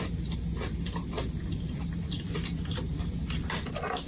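A man chewing a bite of snickerdoodle cookie: small, irregular chewing clicks over a steady low hum.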